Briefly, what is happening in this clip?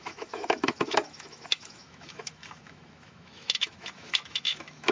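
Ratchet wrench tightening a nut.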